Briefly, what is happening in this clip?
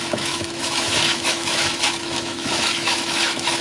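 A hand in a plastic glove kneads and squeezes rehydrated dried radish strips into a red pepper paste seasoning in a stainless steel bowl. It makes a wet, rustling mixing noise in irregular strokes, with a faint steady hum underneath.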